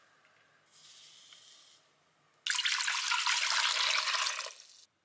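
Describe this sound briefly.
Vegetables and garlic cloves dropped into an empty pot, and a faint hiss of powdered stock poured in from a stick packet.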